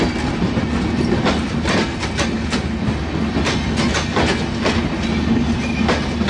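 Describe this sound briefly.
Passenger coaches of the Sundarban Express intercity train rolling past close by at speed: a rapid, irregular clatter of wheels over rail joints over a continuous loud rumble.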